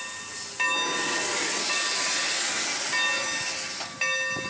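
Santa Fe 2926 steam locomotive's bell ringing at about one clang a second over a steady loud hiss of venting steam.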